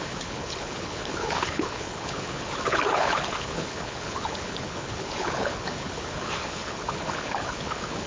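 Near-quiet stream ambience: a brief soft splash of water a little after two and a half seconds in, a sharp click just before it, and a few fainter water sounds later.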